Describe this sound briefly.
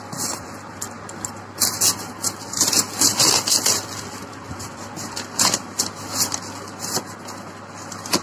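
A parcel's packaging being torn open and crinkled by hand.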